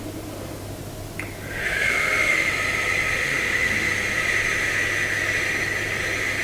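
A long exhaled 'xu' of Six Healing Sounds qigong, pronounced 'shu' and blown out through rounded lips. It is a steady hushing hiss that starts about one and a half seconds in and is held.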